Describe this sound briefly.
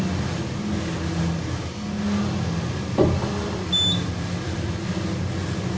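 Elevator car travelling upward on its winding drum machine.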